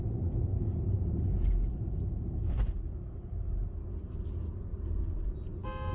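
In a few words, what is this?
car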